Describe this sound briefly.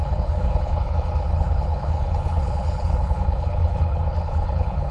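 Engine of a small catamaran cruiser running steadily while the boat is under way, a low rumble with a steady hum above it.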